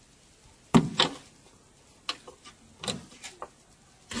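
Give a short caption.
Scattered clicks and knocks of a brake hose's metal end fitting being handled and seated into its bracket.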